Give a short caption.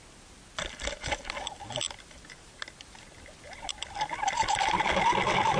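Underwater sound from a line-mounted fishing camera.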